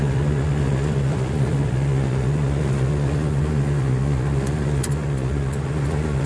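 1979 Buick Regal V8 cruising at about 55 mph, heard from inside the cabin: a steady low drone of engine, tyres and wind.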